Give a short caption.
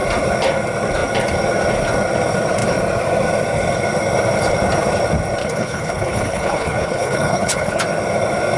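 Propane torch burning steadily as it preheats the hot bulb of a Lanz Bulldog's single-cylinder semi-diesel before starting.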